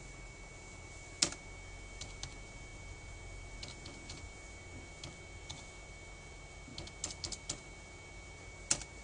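Scattered clicks of computer keyboard keys: a few separate keystrokes, with a quick run of them about three-quarters of the way through, over a faint steady high tone.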